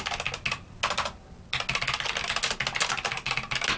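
Fast typing on a computer keyboard: three runs of rapid keystrokes with short pauses between, the last and longest run filling most of the second half.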